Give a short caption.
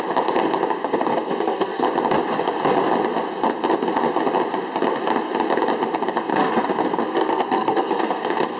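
Starmine fireworks barrage.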